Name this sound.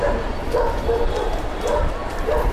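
wheel clamp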